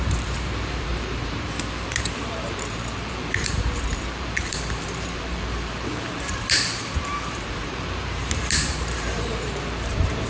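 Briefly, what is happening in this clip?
Nail nippers snipping through a thick, crumbling toenail.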